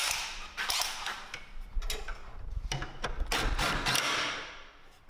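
Irregular sharp metallic knocks and clicks, mixed with bursts of hissing noise and a low rumble.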